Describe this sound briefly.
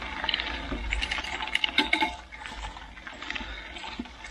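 Mountain bike tyres rolling over a gravel trail, with a steady low wind rumble on the microphone and scattered sharp clicks and rattles from gravel and the bike.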